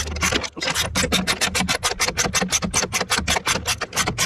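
Hand ratchet and socket extension backing out the grille's lower mounting bolt, the pawl clicking fast and evenly at about eight clicks a second, with a short pause about half a second in.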